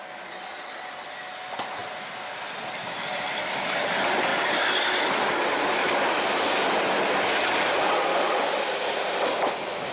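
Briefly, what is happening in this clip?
Eizan Electric Railway electric train passing close by, its wheels running and clattering over the rails.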